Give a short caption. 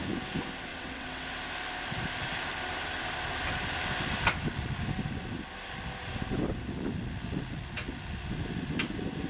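Engine running steadily to power hydraulic pipe-bursting equipment, its low rumble swelling and easing irregularly as the load changes, with a faint steady whine.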